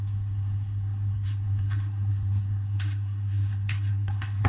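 Light, sharp clicks and scrapes of small hand work on balsa wood parts, scattered irregularly over a steady low electrical hum, with a louder thump just before the end.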